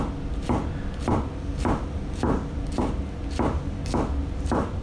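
Kitchen knife slicing thin strips off a rolled stack of basil leaves, each cut ending in a knock on a wooden cutting board. About nine even strokes, a little under two a second.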